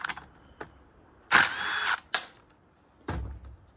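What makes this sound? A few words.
power driver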